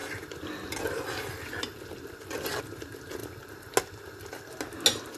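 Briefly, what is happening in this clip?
A spoon stirring and scraping a masala of onions, spices, tomatoes and green chillies frying in a pan, with a faint frying hiss underneath.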